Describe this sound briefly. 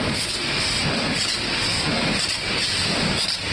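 Four-side-seal stand-up pouch bag making machine running at production speed.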